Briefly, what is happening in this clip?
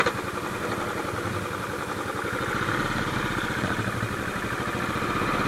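Royal Enfield single-cylinder motorcycle engine running on the move, faint and gradually growing louder.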